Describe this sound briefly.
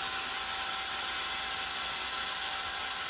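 Mazak CNC lathe with live tooling running a circle-milling program.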